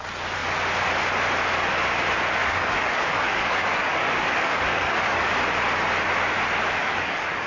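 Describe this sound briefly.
The last notes of a guitar die away.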